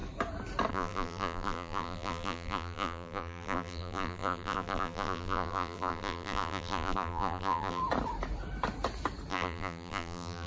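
Hens pecking at a feeder dish, their beaks tapping against it in quick, irregular clicks several times a second, with a short cluck near the end.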